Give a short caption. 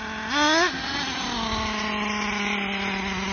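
Small nitro (glow-fuel) engine of a 1/8-scale RC truck, idling with a steady buzz and revving up in repeated short throttle bursts, its pitch rising and falling with each blip.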